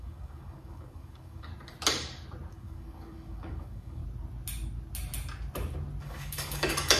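Pedal being threaded onto a bicycle crank arm and tightened with a pedal spanner: a single click about one and a half seconds in, then a run of light, irregular metallic ticks over the last few seconds.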